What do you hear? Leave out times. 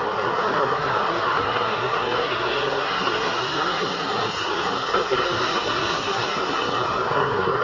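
Rough sea surf breaking in several lines of waves onto a beach: a steady, unbroken wash of noise with no single wave standing out.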